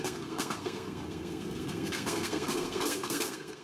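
M20 armored car's engine running close by, a steady rumble, with scattered knocks and rustling near the microphone.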